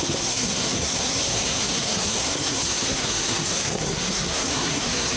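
Pacific Ocean surf breaking and washing over rocks, a continuous rush of foaming water. A ragged low rumble of wind buffets the microphone.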